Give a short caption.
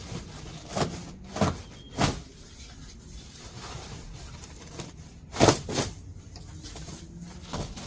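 Dry grass and crabgrass being pulled up by hand and handled: uneven rustling and tearing with many small crackles and a few louder snaps.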